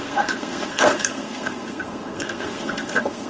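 A few light metal clicks and one sharper clink about half a second in: the flywheel puller and the just-removed flywheel being handled.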